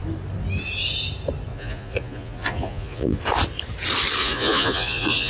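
Close crunchy clicks, knocks and scraping right at the microphone from a macaque at the camera, the loudest a burst of scraping about four seconds in. A bird chirps once about half a second in, over a steady high insect whine.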